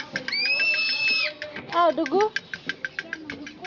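A shrill, steady whistle tone held for about a second, over a fast, even clicking of about six or seven clicks a second.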